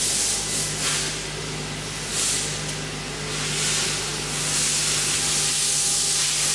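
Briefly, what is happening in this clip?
Fadal VMC4020HT vertical machining center powered up and idling, giving a steady low hum.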